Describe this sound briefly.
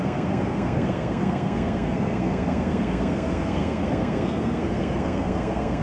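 Steady low rumble of outdoor background noise with a faint hum underneath, unchanging throughout.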